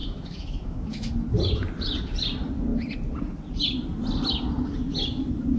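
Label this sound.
bird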